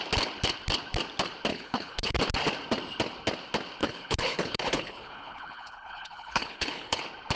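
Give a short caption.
Close gunfire from a police shootout.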